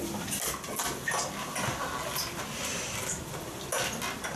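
Scattered clicks and knocks from handling an electric hand mixer as its metal beaters are fitted, with the sharpest click near the end; the motor is not running.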